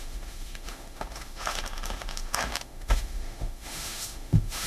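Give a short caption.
Shrink-wrapped trading-card packs being handled and slid against each other and the tabletop.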